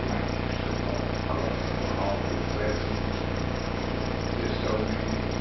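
Steady electrical hum and buzz with a fast, even ticking, under a faint, indistinct voice.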